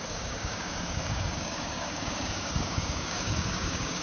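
Water running over a small weir in a stream, a steady rushing hiss, with a few low thumps about a second in and again near three seconds.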